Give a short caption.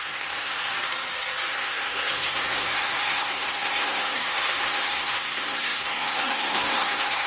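KATO N-gauge model trains running on plastic viaduct track: a steady mechanical whir of the small motors and wheels on the rails, with a high hiss and a faint whine that wavers in pitch.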